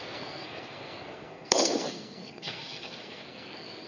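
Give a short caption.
Three shotgun shots.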